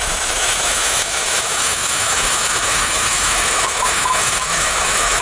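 Wet ground mustard-seed and green-chilli paste sizzling in hot mustard oil in a kadai, a loud steady hiss, with a single knock just after the start.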